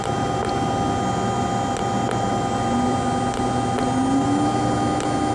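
A Laguna IQ CNC router spindle running, its whine rising slowly in pitch from about two and a half seconds in as it is stepped up through its speed settings toward 24,000 RPM. Pairs of sharp clicks come every second and a half or so as the speed buttons on the handheld controller are pressed and released.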